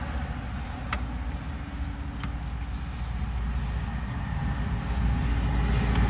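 Steady low rumble, growing louder in the second half, with two faint clicks as plastic cable connectors are handled at the back of the fishfinder mount.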